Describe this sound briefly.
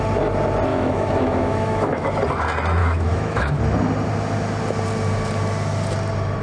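Altec DC47TR digger derrick running off the truck's engine, with a steady hydraulic whine as the outriggers are lowered and pressed onto gravel, and some crunching and cracking of gravel.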